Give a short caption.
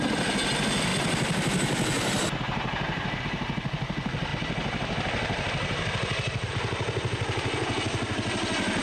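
Boeing CH-47 Chinook tandem-rotor helicopter flying close by, its rotors making a fast, steady chop over the engine noise, with the sound shifting slowly as it moves.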